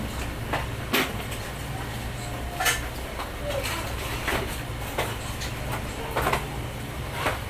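Small packets, jars and plastic containers being picked up and set down, giving irregular light clicks and knocks with a sharper knock about a second in, over a low steady hum.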